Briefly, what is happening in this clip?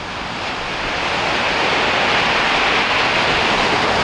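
Ocean surf washing onto a beach.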